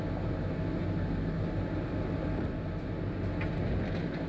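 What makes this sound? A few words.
boat engine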